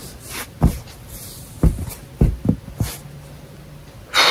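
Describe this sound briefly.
A person sighing.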